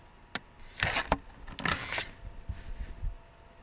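Close handling noise as the camera is moved: a click about half a second in, then two short bursts of rattling and rustling about a second apart, with low bumps trailing off.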